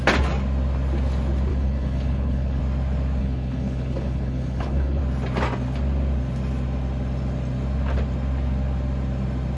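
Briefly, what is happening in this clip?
Bobcat 319 mini excavator's diesel engine running steadily while its hydraulic wood grapple handles logs.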